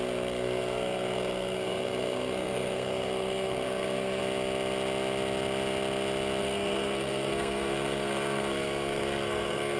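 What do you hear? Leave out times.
Small motorcycle engine running under way at cruising speed.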